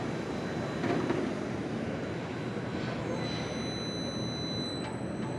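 Steady background din of a large exhibition hall, a mix of distant crowd chatter and air handling, with a faint high tone about halfway through.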